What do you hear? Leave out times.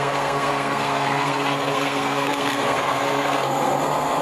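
Electric immersion stick blender running steadily in a measuring jug, puréeing cooked peppers into a fine cream. Its motor pitch wavers a little as it is worked through the mixture.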